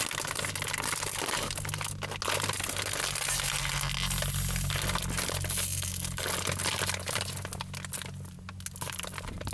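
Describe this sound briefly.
Foil cracker pouch crinkling and crackling as hands twist and pull at its serrated edge, working to tear it open.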